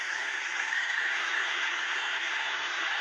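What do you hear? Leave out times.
Muddy floodwater rushing in a flash-flooded stream: a loud, steady rush of churning water.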